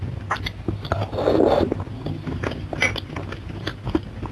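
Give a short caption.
Close-miked crunching of a fried kerupuk cracker being bitten and chewed.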